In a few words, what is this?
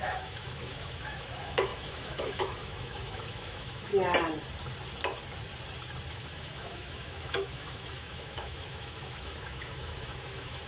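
frying food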